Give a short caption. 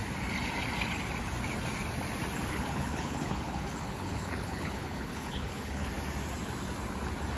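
Busy city street ambience: steady traffic noise from passing cars with the voices of people walking nearby.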